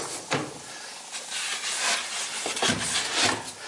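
Ford Explorer's cargo load-floor panels and underfloor storage cover being handled and laid back in place: a couple of sharp knocks near the start, a stretch of rubbing and shuffling, then a few more knocks near the end.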